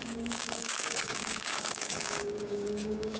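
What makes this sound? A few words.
card pack wrapper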